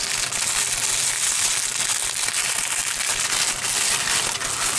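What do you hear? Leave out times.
Thin clear plastic wrap crinkling and rustling as it is pulled off a rolled canvas by hand.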